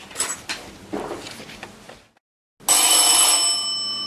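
A bell rings out suddenly about three seconds in: several high, steady tones over a rush of noise that fade away. Before it there are faint clicks and rustles, then a brief silence.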